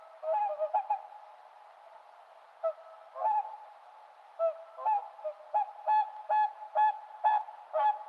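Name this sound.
waterfowl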